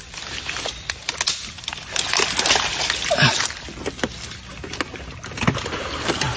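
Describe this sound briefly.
Hands handling a caught fish and a container on a motorbike: rustling with scattered knocks and clicks.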